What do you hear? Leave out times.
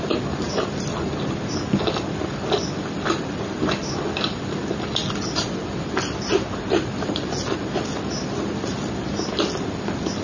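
Close-miked eating sounds from someone eating rice and curry by hand: chewing with small wet mouth clicks and smacks, and fingers squishing rice and gravy on the plate. Many short clicks come at irregular intervals.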